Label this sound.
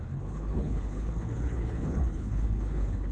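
car engine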